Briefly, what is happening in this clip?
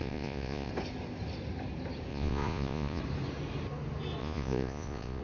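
Alexandria Raml tram cars running past at close range: a steady rumble and rattle of wheels and bodies on the track, with scattered clicks and clacks over the rails.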